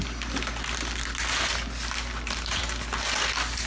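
Plastic zip-top bag and candy packet crinkling irregularly as fingers rummage inside and pull out a sour candy straw.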